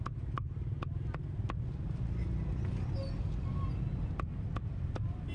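Meat cleaver chopping grilled duck on a thick wooden chopping block: a run of sharp knocks about three a second for the first two seconds, a pause, then four more near the end. A steady low rumble of street traffic runs underneath.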